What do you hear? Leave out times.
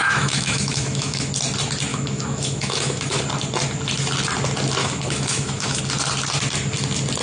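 Crinkling of a plastic chocolate-bar wrapper being torn open by hand.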